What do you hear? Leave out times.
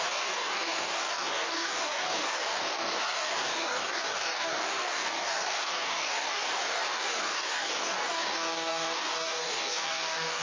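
Airflow rushing over the onboard camera of an EasyGlider RC electric glider in flight, with the electric motor and propeller giving a steady whine.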